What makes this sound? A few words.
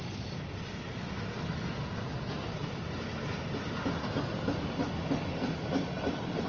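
freight train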